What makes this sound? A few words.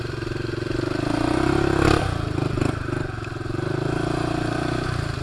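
ATV engine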